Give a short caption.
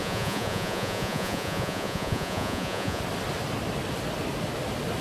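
Whitewater rapids of the Potomac River rushing, a steady, unbroken noise of churning water.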